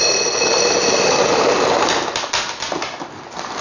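Dried white beans, used as pie weights, pouring off baking paper into a glass jar: a dense rattle for about two seconds, then a few scattered clicks as the last beans drop in. A thin high ringing runs through the first half.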